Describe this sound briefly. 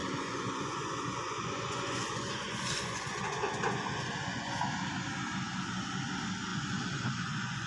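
Kobelco crawler excavator's diesel engine running steadily while the machine digs and loads soil, its pitch shifting slightly as it works.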